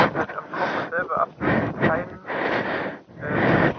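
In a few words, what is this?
breathing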